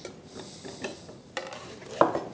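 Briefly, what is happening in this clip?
Chef's knife chopping a red bell pepper on a wooden cutting board.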